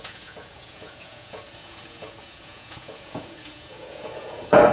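Small clicks and handling noises in a quiet kitchen, then one loud sharp knock about four and a half seconds in that rings briefly.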